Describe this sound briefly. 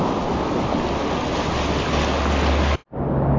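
Rushing whitewater: the steady, loud noise of river rapids.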